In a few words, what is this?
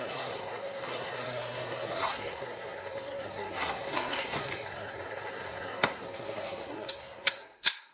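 drill press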